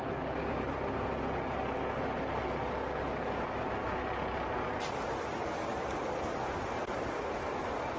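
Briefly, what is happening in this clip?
A large street-barricade fire of wood and rubbish burning with a steady rushing noise.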